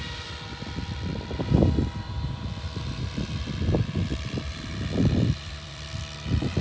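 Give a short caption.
Electric RC helicopter (Align T-Rex 700E) in flight: a steady whine of main rotor and motor, its pitch sweeping down and back up as it flies past.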